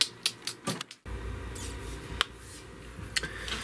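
A quick run of light clicks, about five a second, for about a second, then a steady low hum with two single clicks.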